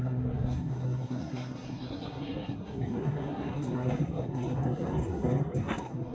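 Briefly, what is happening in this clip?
Cabin of a Renfe Civia electric commuter train running at speed.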